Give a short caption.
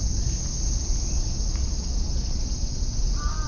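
Steady high-pitched drone of summer cicadas.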